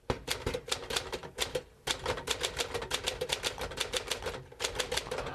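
A 1949 Smith-Corona Clipper manual portable typewriter being typed on: a quick, steady run of sharp keystroke clacks, several a second, with two brief pauses.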